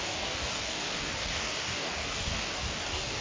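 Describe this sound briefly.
Steady, even hiss of outdoor background noise.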